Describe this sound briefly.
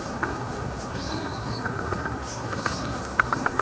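Outdoor ambience of faint, scattered bird chirps over a low steady hiss, with irregular runs of short, high ticking notes.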